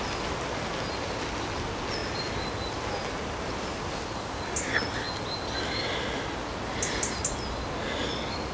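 Steady outdoor background noise with faint, scattered high bird chirps, and a few short sharp clicks around the middle.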